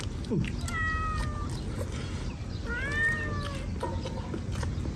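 A cat meowing twice: a short flat call about a second in, then a longer call that rises and falls, near three seconds in.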